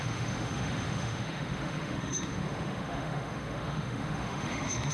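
Verifone VX520 card terminal giving short high beeps as its keys are pressed: one a couple of seconds in and two in quick succession near the end, over a steady low hum.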